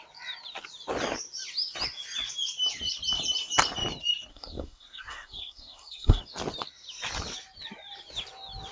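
Birds chirping in many short calls, with one long steady whistled note about one and a half to four and a half seconds in. Scattered knocks and rustles, and one sharp thump about six seconds in, the loudest sound.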